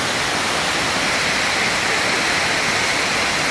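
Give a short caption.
Rushing water of the Aare river and a waterfall in its gorge.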